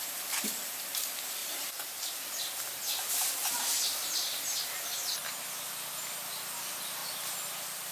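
Steady high insect drone of forest ambience, with scattered light clicks and scraping as thin wooden sticks and binding strips are handled, busiest around the middle.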